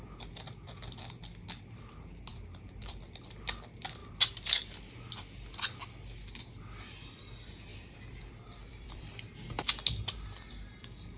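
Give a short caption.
Scattered small clicks and taps of a precision screwdriver and 3D-printed plastic parts being handled as a small screw is driven in.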